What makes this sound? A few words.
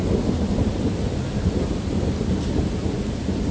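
thunder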